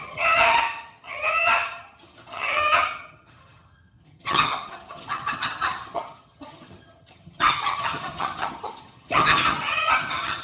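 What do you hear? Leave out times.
Chickens squawking in alarm as they are chased to be caught.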